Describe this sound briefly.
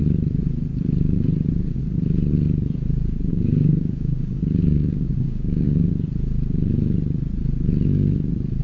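Domestic cat purring close to the microphone: a steady low rumble that swells and eases in a regular rhythm.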